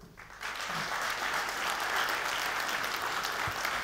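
Audience applauding: many hands clapping, starting about half a second in and keeping up steadily.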